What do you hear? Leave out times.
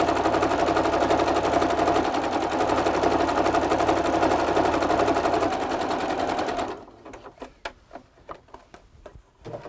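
Electric home sewing machine stitching a zigzag along the edge of knit fabric.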